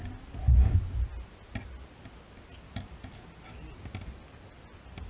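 Light handling noise from pulling weeds off a fishing lure and line: a soft low thump about a second in, then a few scattered small clicks.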